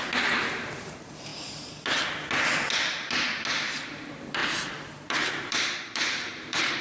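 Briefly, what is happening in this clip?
Chalk writing on a blackboard.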